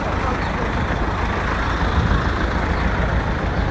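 Street ambience with a steady low rumble of traffic.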